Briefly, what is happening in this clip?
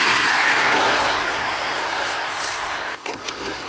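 A passing vehicle.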